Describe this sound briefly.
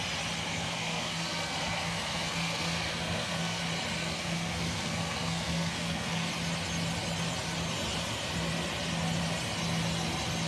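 Four jet engines of an Airbus A340 airliner running at low taxi power as it rolls slowly past: a loud, steady whine and rush with a constant low hum underneath.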